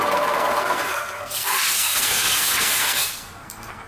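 Milling machine spindle running with a steady whine that fades out about a second in, then a compressed-air blow gun hisses loudly for nearly two seconds, blowing metal chips off the part and rotary table, and cuts off sharply.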